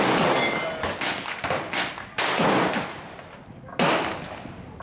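Beretta 87 Cheetah .22 LR pistol fired shot by shot. There are four loud, sharp cracks about one to one and a half seconds apart, each ringing out as it fades, with a few fainter cracks between them.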